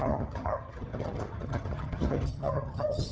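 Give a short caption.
Working sheepdog barking repeatedly at a pen of sheep, with many short clattering knocks from the sheep's hooves on the slatted wooden floor of the woolshed.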